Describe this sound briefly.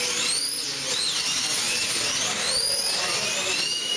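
Several electric slot car motors whining at high pitch, each whine rising as a car accelerates and falling away as it brakes.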